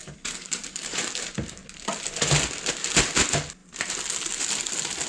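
Clear plastic zip-top bag crinkling as sliced peppers and onions are stuffed into it by hand, with a few dull knocks.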